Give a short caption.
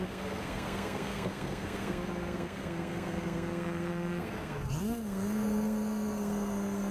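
Electric multicopter motors and propellers humming steadily in flight, with a high whine above the hum and a rushing wind noise on the microphone that swells and fades.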